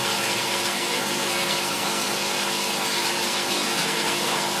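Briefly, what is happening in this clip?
Steady rushing hiss with a steady low hum under it that does not change.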